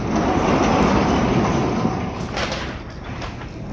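A lasting scraping rumble at the lecture-hall blackboards for about two seconds that then fades, followed by a few brief scrapes.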